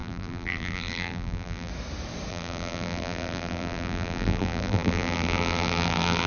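A cat meows once, short and high, about a second in, over a steady low rumble of traffic. Near the end a passing car's hiss swells and fades.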